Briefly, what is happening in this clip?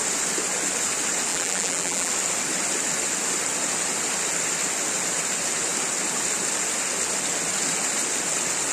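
Mountain stream rushing over boulders, a steady wash of water.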